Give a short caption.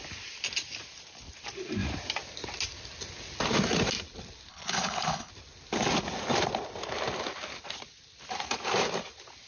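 Scattered crackles and clicks.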